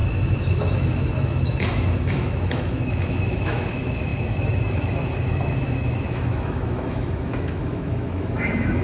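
Seoul Subway Line 5 train braking into the station behind the platform screen doors. A steady low rumble eases off as it slows to a stop, with a thin high whine in the middle and a few clicks.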